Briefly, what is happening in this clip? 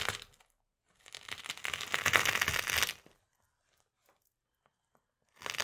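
Bicycle tyre rolling over and crushing dry instant-noodle blocks.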